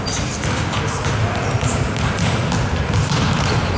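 Basketball bouncing on a gym floor during a game: irregular sharp thuds over steady crowd noise.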